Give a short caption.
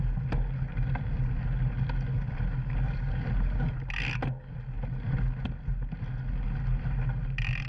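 Mountain bike riding down forest singletrack, heard from a camera mounted on the bike: a steady, loud rumble of tyres on gravel with wind on the microphone, and frequent knocks and rattles as the bike rolls over roots and stones.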